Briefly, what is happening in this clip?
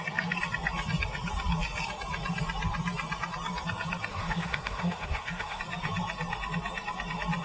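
Pulsed electromagnetic therapy loop on a horse's leg, giving off a steady, rapid, even pulsing buzz as the machine fires.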